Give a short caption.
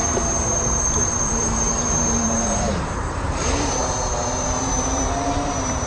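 Distant electric tricopter's three brushless motors and 8x4.5 propellers buzzing, the pitch rising and falling as the throttle changes.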